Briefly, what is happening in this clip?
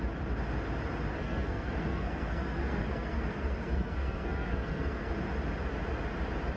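Freight train passing close by.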